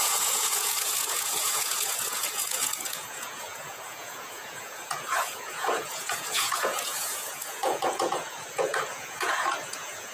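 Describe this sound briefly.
Liquid poured from an insulated bottle into a metal camp cup on a fire grill.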